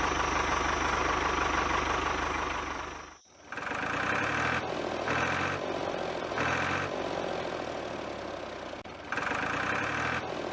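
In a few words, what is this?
tractor engine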